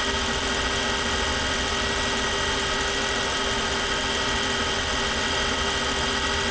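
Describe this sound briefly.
Film projector running: a steady motor and fan whir with an even hum of several held tones.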